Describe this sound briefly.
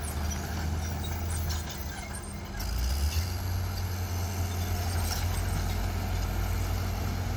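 Diesel engine of a Komatsu D41E crawler bulldozer working as it pushes soil.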